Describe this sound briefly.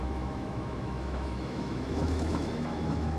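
Red DB Regio double-deck coaches rolling past close by, with a steady rumble of wheels on rail.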